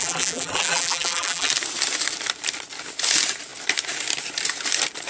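Crumpled newspaper packing rustling and crinkling as it is handled in a cardboard shipping box, with scattered light clicks and taps.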